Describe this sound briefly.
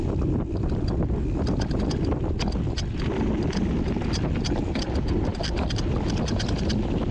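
Mountain bike ridden fast down a dry dirt trail, heard from a bike-mounted camera: loud wind on the microphone over tyre rumble and rattling.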